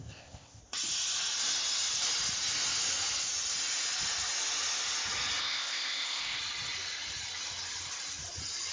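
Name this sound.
plasma cutter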